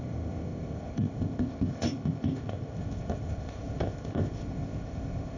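Light taps and knocks of a pom-pom cat teaser against the plastic top of an air conditioner. A quick run of about six soft taps with one sharper click comes between one and two and a half seconds in, then two more knocks come around four seconds in.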